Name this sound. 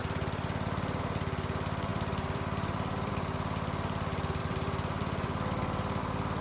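lawn tractor engine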